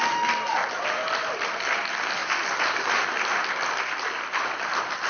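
Audience applauding, dense steady clapping, with a brief held shout from someone in the crowd at the start.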